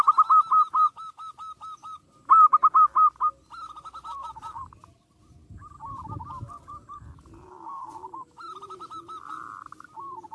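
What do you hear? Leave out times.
Zebra doves calling: repeated bouts of rapid, high staccato cooing notes, some loud and others fainter, from more than one bird.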